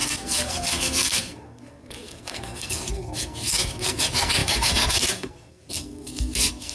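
A kitchen knife slitting packing tape and scraping along a cardboard box, in three stretches of quick scraping strokes with short pauses between.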